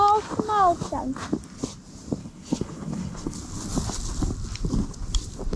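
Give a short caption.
A child's high voice making wordless calls and hums in several short spells. Under it, boots crunch and scrape on snow-covered ice.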